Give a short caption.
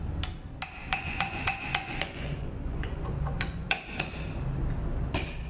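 Bursts of sharp metallic clicks and taps from tools and parts being worked on an automatic transmission's front pump on a steel bench.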